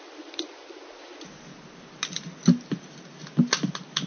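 Sharp plastic clicks and taps from a plastic batten lamp holder being handled and its cover twisted back on, the clicks coming irregularly and thickest in the second half. A low steady hum comes in about one and a half seconds in.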